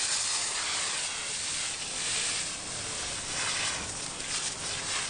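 Fire hose nozzle spraying water onto smouldering brush: a loud, steady hiss of the spray and of water striking the burnt ground, swelling and easing as the stream is moved. A faint low hum runs underneath.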